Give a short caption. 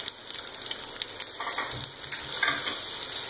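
Sliced onions sizzling in hot oil in a metal pot.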